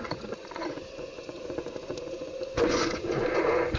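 Muffled underwater noise picked up through an action camera's waterproof housing: water rushing past and the housing rubbing and knocking, with a louder surge of rushing noise near the end.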